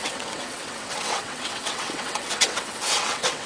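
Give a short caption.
Month-old kittens digging and scrambling in a plastic litter box: irregular scratching and rattling of the litter granules, with short clicks and scrapes against the plastic tub.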